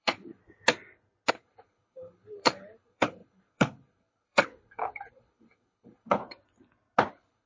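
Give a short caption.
Hammer striking a cold chisel, chipping concrete away around a PVC SWR drain pipe.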